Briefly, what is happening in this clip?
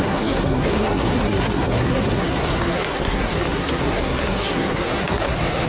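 Steady rain falling on forest leaves: a dense, even hiss with scattered individual drop ticks.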